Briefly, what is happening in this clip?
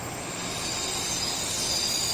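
N700A Shinkansen train rolling slowly past a platform with a steady rumble of wheels and running gear.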